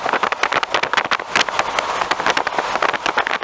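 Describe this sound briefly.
Car driving along a country road, with wind buffeting the microphone at an open window in rapid, irregular crackling gusts over the road noise.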